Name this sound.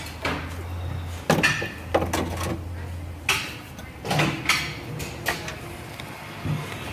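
hand tools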